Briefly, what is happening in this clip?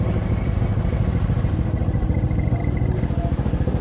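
Small motorcycle engine idling with a steady, rapid putter.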